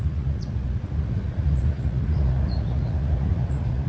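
Wind buffeting the microphone as a faint, uneven low rumble, with a few faint bird chirps.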